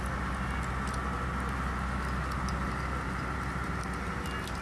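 Steady low outdoor background rumble and hiss, with a faint held tone and a few soft ticks; no clear handling sounds stand out.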